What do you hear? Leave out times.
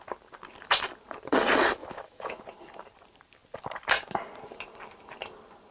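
Close-miked eating: black bean sauce noodles slurped and chewed.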